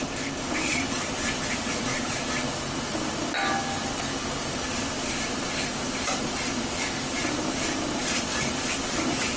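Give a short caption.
Pastry brush spreading thin batter across a stainless-steel skillet: soft, repeated brushing and light scraping strokes.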